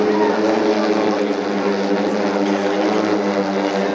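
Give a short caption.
Pivotal eVTOL aircraft's electric-driven propellers humming in flight overhead: a steady chord of several tones that shift slightly in pitch as it manoeuvres.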